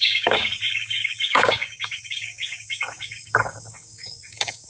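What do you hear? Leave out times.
Outdoor insects buzzing steadily and high.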